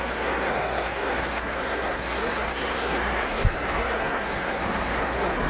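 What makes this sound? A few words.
audience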